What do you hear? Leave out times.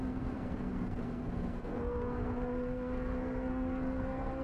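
Inline-four superbike engine running on the move. Its note drifts slowly up and down with speed and steps abruptly a few times, as at gear changes, over a steady rush of road and wind noise.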